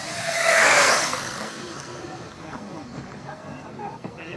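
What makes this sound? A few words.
RC jet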